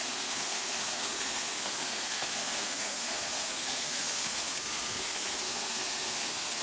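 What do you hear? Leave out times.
Small waterfall pouring into a shallow pool, a steady rushing hiss of falling water.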